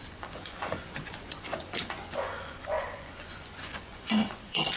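Scattered light clicks and scrapes of a socket and ratchet on metal as a tight injector hold-down stretch bolt on a diesel engine is worked loose. Two louder sharp knocks come near the end.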